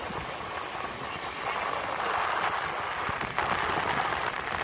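Steady rushing wind noise on the microphone mixed with the running noise of a moving vehicle, growing a little louder about two seconds in.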